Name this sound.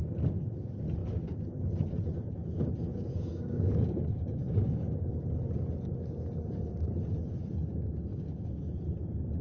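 bus engine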